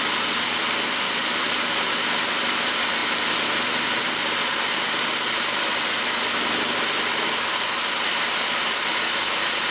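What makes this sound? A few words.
power drill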